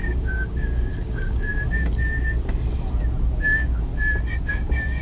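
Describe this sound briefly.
Low, steady drone of a truck driving slowly, heard from inside the cab.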